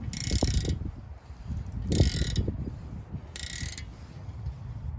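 Mechanical ratcheting and metallic rasping in four strokes about a second and a half apart, over a low rumble.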